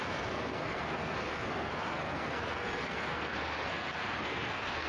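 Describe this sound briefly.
Steady hiss of shallow surf washing over wet beach sand at the water's edge.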